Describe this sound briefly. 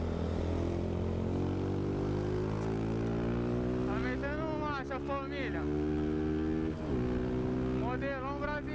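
Honda CG 160 single-cylinder motorcycle engine accelerating hard.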